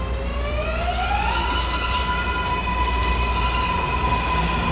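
MARTA rapid-transit train pulling away from the platform. Its traction motors' whine rises in pitch over about the first second and a half, then holds steady, over a low rumble.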